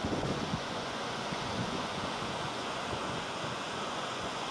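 Shallow river rushing over rocks and sandstone ledges: a steady, loud rush of water.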